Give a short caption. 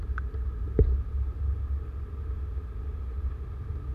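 Motorcycle riding on a wet road in the rain.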